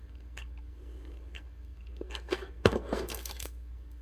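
Hands working a hot glue gun and a small wooden birdhouse block: a few faint clicks, then sharper knocks and a brief crunchy rustle about three seconds in.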